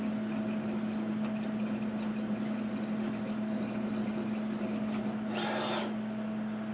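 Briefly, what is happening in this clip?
K40 CO2 laser cutter running an engraving job: a steady hum from its fan and pump under the whirr of the stepper-driven head moving.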